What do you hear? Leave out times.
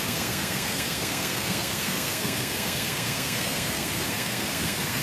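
Steady rushing of river water spilling over a low concrete weir.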